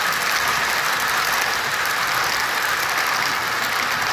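HO scale model locomotive and its cars rolling on old brass track: a steady whir with faint fine clicks. The locomotive is running rough and slow, which the owner puts down to dirty track.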